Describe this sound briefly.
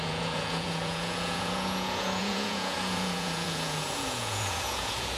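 International Harvester hot farm pulling tractor's turbocharged diesel engine at full throttle, hauling the sled, with a high turbo whine over the engine note.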